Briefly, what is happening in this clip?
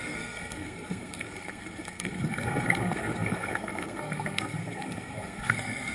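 A scuba diver's exhaled breath bubbling out of the regulator, heard underwater.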